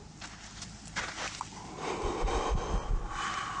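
A person breathing out a long breath of smoke: a soft hiss that builds about two seconds in, with a few low bumps against the microphone.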